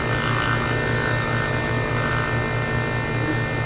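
Small permanent-magnet electric motor running with its rotor spinning, held in place by hand: a steady high whine over a regular low pulsing, getting slightly quieter toward the end.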